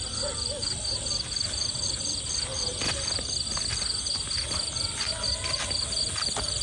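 Crickets chirring steadily, a fast, high-pitched pulsing trill, with a few faint clicks.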